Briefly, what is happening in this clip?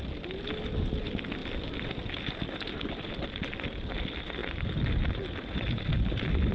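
Bicycle tyres rolling over a gravel trail.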